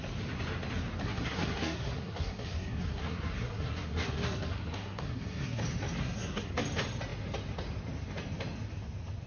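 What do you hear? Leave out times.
Double-stack intermodal container train rolling past at close range.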